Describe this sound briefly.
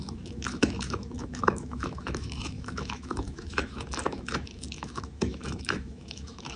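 A Samoyed crunching and chewing a chicken twist treat stick.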